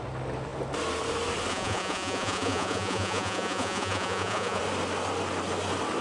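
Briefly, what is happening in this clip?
Jeep Wrangler's engine labouring up a steep sand hill, its note stepping up and down.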